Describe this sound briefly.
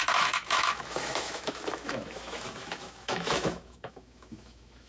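Small metal reloading components clinking and rattling as they are rummaged through and handled.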